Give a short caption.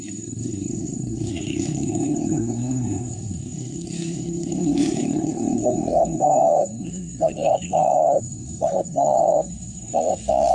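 Spotted dove (tekukur) cooing.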